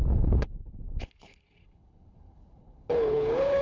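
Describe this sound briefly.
FPV quadcopter's motors: a rough rumble with sharp knocks as it crashes.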